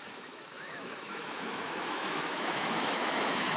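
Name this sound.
ocean waves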